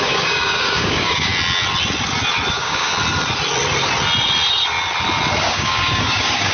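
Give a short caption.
Continuous street traffic noise with vehicle horns.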